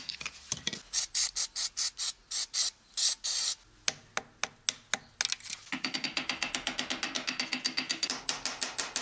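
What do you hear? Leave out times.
Steel hand tools working on a KamAZ truck's brake assembly: long runs of rapid clicking and scraping strokes.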